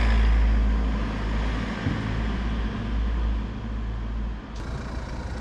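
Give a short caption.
City street traffic: motor vehicles passing over a steady low rumble.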